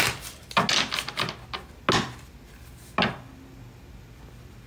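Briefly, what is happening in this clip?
A tarot deck being riffle-shuffled.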